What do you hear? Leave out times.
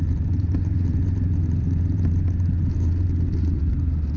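Vehicle engine running while driving over a rough track, with a steady low rumble.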